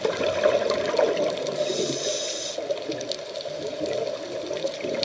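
Muffled underwater ambience: a low, even wash of water noise with no distinct events.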